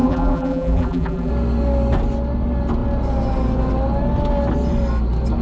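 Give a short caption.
Skid steer loader's engine running steadily under load, a low rumble with a wavering whine that rises and falls as the bucket is worked, heard from the operator's seat.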